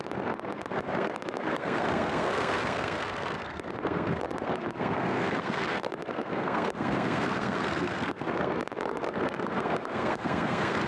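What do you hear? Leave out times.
Fireworks salute: a continuous dense barrage of shell bursts and crackling, the bangs overlapping with no pauses.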